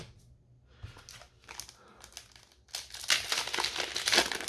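A Flesh and Blood booster pack's wrapper crinkling as it is torn open by hand. A few light rustles and a click come first, then a loud stretch of dense crinkling and tearing from about two and a half seconds in.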